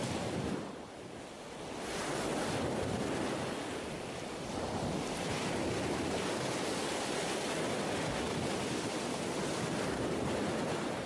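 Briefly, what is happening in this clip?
Heavy storm surf breaking and washing up the beach, with wind buffeting the microphone.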